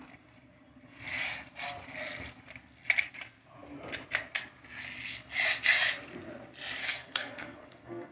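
Plastic toys being handled and pushed across a tiled floor: irregular scraping and rubbing, with a quick run of sharp clicks partway through.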